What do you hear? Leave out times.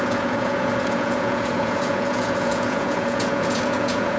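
A microwave oven running with a steady hum, with frequent sharp crackles and pops from a burning, sparking steel-wool pad and pencil inside it.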